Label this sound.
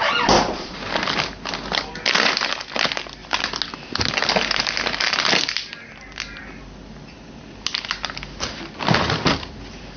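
plastic packaging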